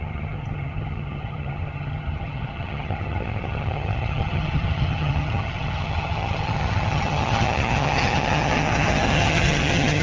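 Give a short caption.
Class 50 diesel locomotive, with its English Electric 16-cylinder engine, approaching and passing on the line.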